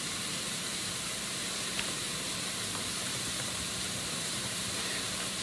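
Ground beef sizzling steadily as it fries in a pan, with a faint click about one and a half seconds in.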